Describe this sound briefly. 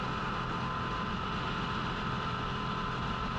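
Small motorboat under way at speed: its engine runs steadily.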